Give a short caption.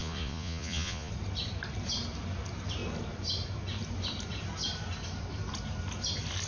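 Baby macaque chewing and biting boiled corn on the cob.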